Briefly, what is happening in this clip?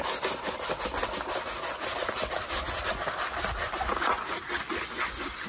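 Rolled diamond-painting canvas with its plastic cover film rustling and crinkling as it is rolled back and forth against its curl on a wooden tabletop.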